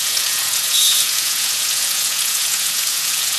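Diced seasoned chicken sizzling in a frying pan: a steady hiss, with a few faint crackles and one brief louder pop about a second in.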